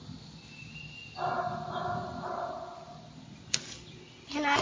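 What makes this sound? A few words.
rooster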